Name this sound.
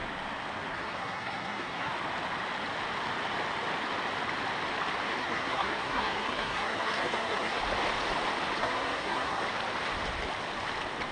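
river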